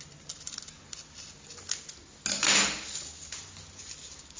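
Scissors cutting a short section off a fringed paper strip: one loud crisp snip about two and a half seconds in, with small paper rustles and clicks around it.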